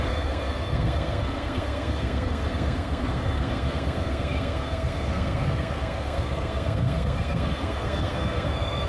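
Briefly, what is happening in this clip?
Freight train cars rolling on the rails.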